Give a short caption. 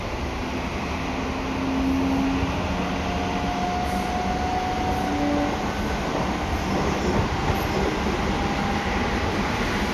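Seibu 6000 series train's Hitachi GTO-thyristor inverter and traction motors under way, heard on board: the inverter whine climbs in pitch in steps as the train gathers speed, over a steady rumble of wheels on rails.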